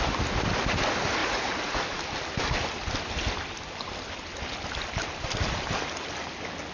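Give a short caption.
Sea waves washing and breaking against a rock, rising and falling in swells.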